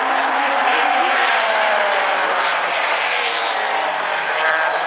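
A pack of mini stock race cars running hard around the oval, several engines at once, their pitches sliding up and down as they pass and change throttle.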